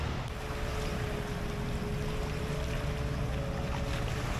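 Steady rumble of wind and small waves at the shoreline, with a faint, steady motorboat engine drone from about half a second in until shortly before the end.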